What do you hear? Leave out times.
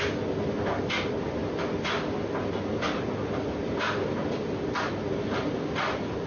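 Hex key clicking as it turns and reseats in the 4 mm Allen bolts of a motorcycle fairing panel.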